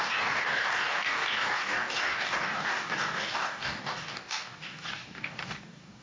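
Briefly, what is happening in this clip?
A small audience applauding.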